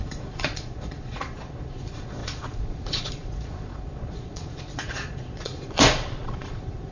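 Trading cards and clear plastic card sleeves being handled: light crinkling and small clicks, with one sharp snap about six seconds in.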